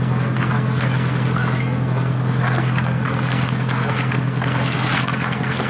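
Sailing yacht's inboard engine running steadily at low revs as the boat motors slowly by under bare masts, a low, even hum with a fast regular pulse.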